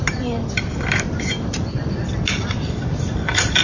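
Kitchen scissors snipping grilled meat in a glass bowl: scattered sharp metal clicks, the loudest about two and a half and three and a half seconds in.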